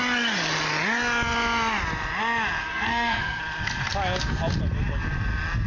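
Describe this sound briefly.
Small nitro (two-stroke glow) engine of an HPI RC truck, blipped repeatedly: each burst of throttle rises and falls in pitch, dropping back to a steady idle in between.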